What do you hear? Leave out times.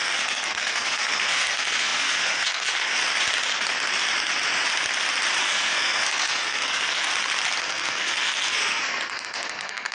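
Sustained automatic gunfire from many weapons at once, the shots overlapping into a nonstop clatter: a heavy exchange of fire in a tribal armed clash.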